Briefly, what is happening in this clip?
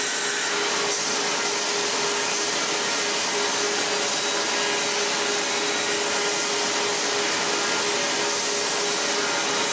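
CNC band saw for cutting curved chair legs, running with a steady hiss of machine noise and a constant whine.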